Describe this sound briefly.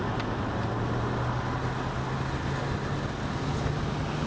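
Tesla Model S (Beta prototype) heard from inside the cabin while driving on the highway: steady road and tyre noise, with a low hum that rises slowly in pitch as the car gains speed.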